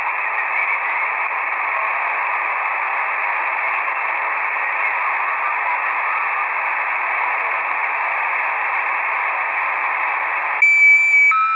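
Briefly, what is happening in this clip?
Shortwave receiver audio from a software-defined radio in lower-sideband mode on the 40-metre amateur band.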